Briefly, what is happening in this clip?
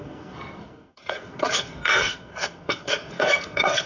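Wooden spatula scraping and tapping against a nonstick pan as fried tempering is emptied into a steel pot of curd rice.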